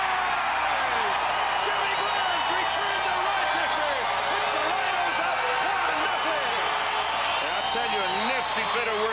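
Stadium crowd cheering a home goal: many voices shouting at once in a dense, steady din.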